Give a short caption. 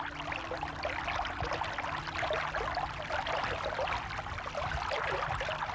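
Shallow water sloshing and splashing around a person wading, with many small irregular splashes and trickles.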